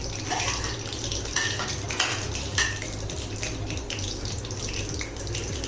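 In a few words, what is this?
deep frying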